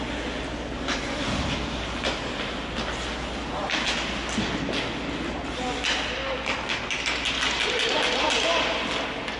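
Ice hockey play in an indoor rink: sticks and puck clacking and skates working the ice as sharp, irregular clicks over a steady arena hum, with voices of players and spectators calling out.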